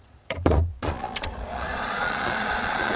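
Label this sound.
heat gun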